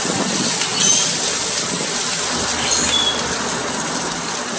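Goat meat sizzling on a charcoal grill: a steady soft hiss.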